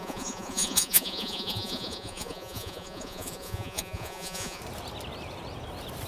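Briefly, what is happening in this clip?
Forest ambience with small birds singing in quick repeated trills and chirps, and a few short sharp clicks.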